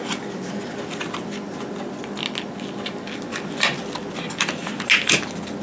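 Small plastic popper toys and cardboard packaging being handled: scattered light clicks and rustles, with a few sharper clicks in the second half.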